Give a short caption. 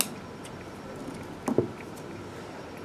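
Small bonsai scissors snipping off damaged leaves and shoots from a zelkova bonsai.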